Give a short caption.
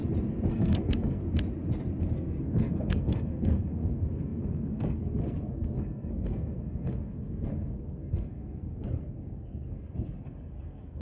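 Car road noise heard from inside the cabin: a steady low rumble of tyres on cracked concrete pavement, with frequent short knocks and rattles.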